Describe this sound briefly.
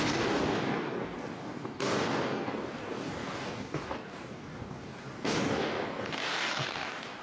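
Aerial fireworks going off in a rapid series.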